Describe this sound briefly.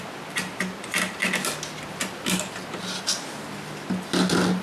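Toshiba L55-A laptop motherboard and its parts being handled on a tabletop while being taken apart with a small screwdriver: irregular light clicks and taps, with a few sharper knocks.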